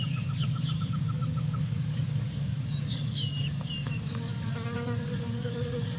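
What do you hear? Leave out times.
A steady chorus of trilling insects.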